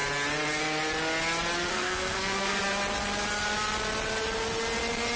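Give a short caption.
IAME KA100 kart's 100cc two-stroke engine accelerating hard.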